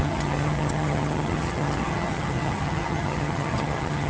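A steady low hum and hiss of background noise, with a few faint clicks and a soft low bump as the phone and its metal battery cover are handled.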